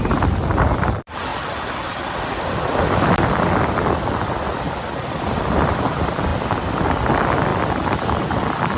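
Heavy wind buffeting the microphone, cut off abruptly about a second in; after the cut, a steady rush of wind over the microphone with the noise of a vehicle driving on beach sand.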